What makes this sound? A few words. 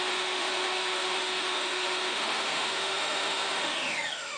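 table saw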